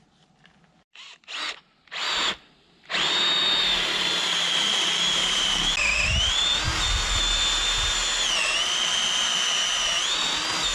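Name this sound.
drill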